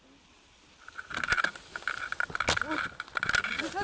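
Wind buffeting a harness-mounted camera's microphone. From about a second in come rustling and several sharp knocks of harness gear and clothing as a tandem paraglider pair starts the launch run, with a brief voice near the end.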